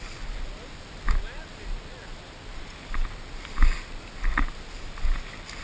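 Footsteps of a person walking through thick tall grass: irregular swishes and thuds as boots and legs push through the stalks, about one to two steps a second.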